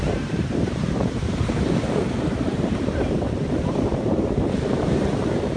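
Wind rumbling on the phone's microphone over breaking surf, with the engines of jet skis running through the waves offshore.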